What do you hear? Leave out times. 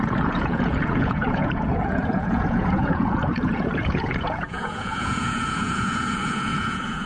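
Scuba diver breathing through a demand regulator underwater.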